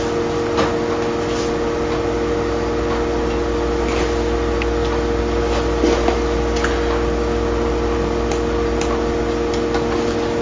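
A steady electrical hum of several fixed tones over a low drone, with a few light, scattered clicks and ticks.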